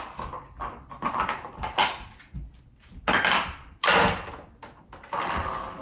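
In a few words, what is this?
dog toy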